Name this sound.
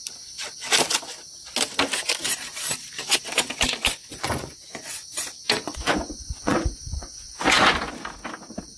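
bamboo strikes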